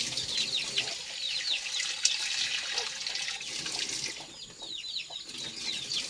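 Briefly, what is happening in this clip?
Chickens clucking with many short, high chirps throughout.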